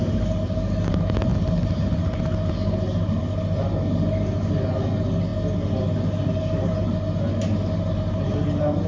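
Steady hum of running marine aquarium equipment, such as pumps, with a constant tone over a low drone. A short cluster of sharp clicks about a second in.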